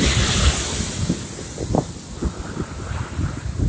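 Pretty strong ocean surf breaking on a sandy beach, a steady wash of noise, with wind buffeting the microphone.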